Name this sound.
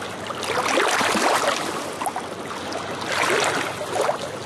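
waves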